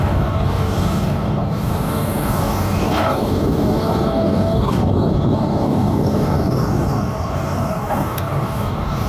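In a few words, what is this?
excavator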